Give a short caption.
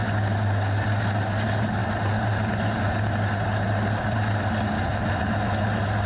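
A USRA B-Modified dirt-track race car's V8 engine running hard at racing speed, heard from inside the cockpit.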